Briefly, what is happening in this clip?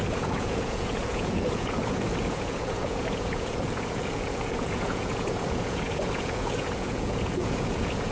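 Water lapping against the hull of a small inflatable boat, a steady low wash with a faint steady hum and a few small clicks.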